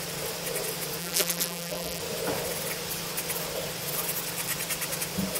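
Pencil scratching on sketchbook paper in short, quick strokes, faint, with a couple of louder taps and a steady low hum underneath.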